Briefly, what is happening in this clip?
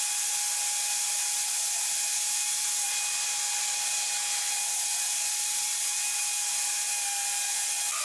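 Pneumatic air motor of a split-frame clamshell pipe cutting and beveling machine running steadily while its tool bit cold cuts a 20-inch steel pipe.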